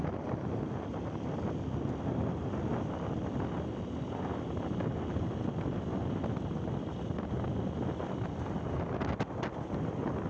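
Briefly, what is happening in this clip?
Steady wind rush buffeting a phone's microphone on a moving motorcycle, with the bike's road and running noise underneath.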